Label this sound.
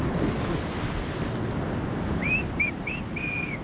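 surf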